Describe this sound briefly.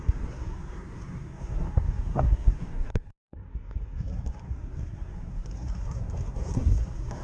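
Wind buffeting the microphone over lapping shallow bay water.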